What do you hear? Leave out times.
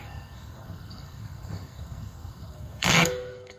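A single shot from a Mauser OD28 PCP air rifle fitted with a Siliwangi OD32 moderator.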